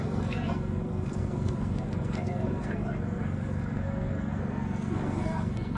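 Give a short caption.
Background talk of other people over a steady low mechanical hum.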